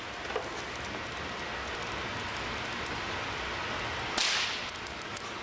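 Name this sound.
electric discharge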